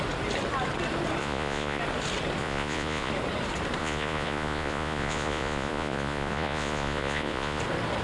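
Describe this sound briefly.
City street ambience recorded while walking on a pavement: a steady wash of distant traffic and low wind rumble, with scattered footsteps and faint voices of passers-by.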